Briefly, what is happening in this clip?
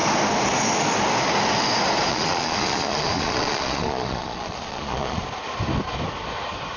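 Hanshin 8000 series electric train passing through the station at speed without stopping.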